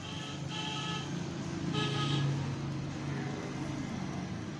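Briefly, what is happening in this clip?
A motor vehicle passing.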